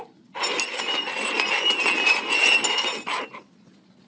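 Stainless steel cups sliding and clattering on a hard tabletop as they are shuffled, for about three seconds, then stopping.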